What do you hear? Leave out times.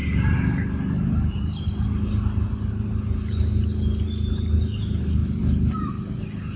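Forest ambience: scattered short bird chirps and whistles over a steady low rumble.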